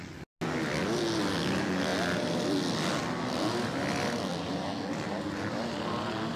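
Several MX2 motocross bikes racing past, their engines revving up and down over one another. The sound cuts out for a split second near the start.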